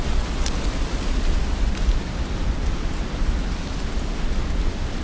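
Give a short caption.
Heavy rain falling steadily, an even hiss with a few sharp ticks of nearby drops and a steady low rumble underneath.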